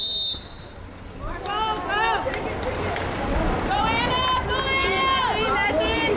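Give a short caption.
Referee's whistle at a water polo game.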